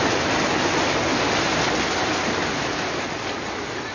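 Heavy rain falling steadily on leaves and muddy ground, a dense even hiss that grows slightly quieter near the end.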